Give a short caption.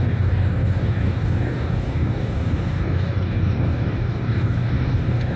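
Large river towboat's diesel engines running under load while pushing a heavy barge tow, a steady low rumble with no change in pitch.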